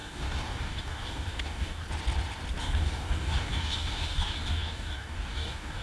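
Wind buffeting the ATV-mounted camera's microphone in an uneven low rumble, over the quad's engine running at low speed.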